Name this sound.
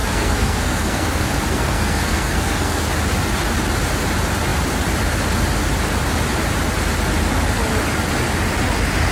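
filter press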